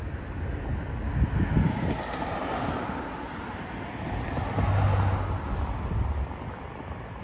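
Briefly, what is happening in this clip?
Street traffic: a vehicle passing.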